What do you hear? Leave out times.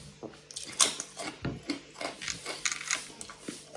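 Close-up mouth sounds of a person eating crunchy fried garlic pieces.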